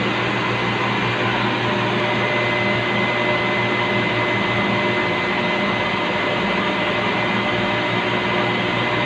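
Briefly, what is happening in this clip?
Steady hum and whir of a Doosan CNC vertical machining centre running.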